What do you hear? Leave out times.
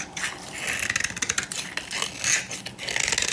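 Dry, hard bar soap with a green painted coating being shaved and carved with a snap-off utility knife blade.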